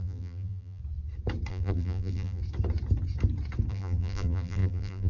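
Screwdriver turning the height-adjustment screw of a sliding closet door's bottom roller, a quick irregular run of small mechanical clicks as the roller is raised to lift the door, with one sharper click near the end.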